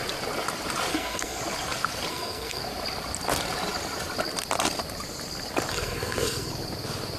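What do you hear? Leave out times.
Shallow stream water trickling, with scattered splashes and small knocks as hands work in the water.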